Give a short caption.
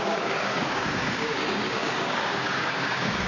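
Several electric off-road RC buggies racing on a dirt track: a dense, steady mix of motor whine and tyre noise.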